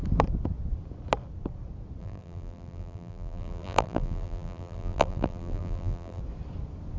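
Wind buffeting the microphone as a steady low rumble, with a handful of short sharp clicks scattered through.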